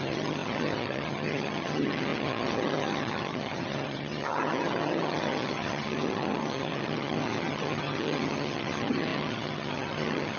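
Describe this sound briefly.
Bowling alley din: a steady rumble of bowling balls rolling on the lanes and of the pinsetter machinery.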